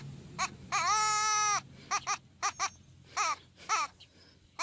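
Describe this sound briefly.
Young goat kid bleating over and over in short, quick bleats.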